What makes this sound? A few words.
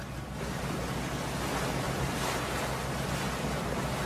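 ocean waves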